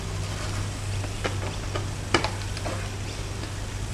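A few faint clicks and taps from a small screwdriver and hands working an elevon linkage stopper on a foam model airframe, one sharper click a little past halfway.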